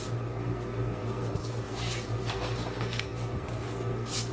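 Sheets of scrapbook paper rustling and swishing as they are handled and flipped through, with a few louder swishes, over a steady low hum.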